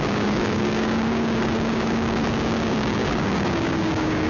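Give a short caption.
Snowmobile engine running at trail speed, loud and steady.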